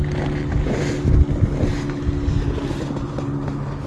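Wind rumbling on the microphone in irregular gusts, loudest about a second in, over a steady low mechanical hum.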